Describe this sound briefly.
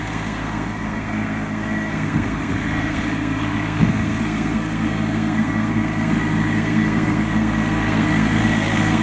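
Four-wheel-drive New Holland compact tractor's diesel engine running steadily under load while it pulls a chain harrow.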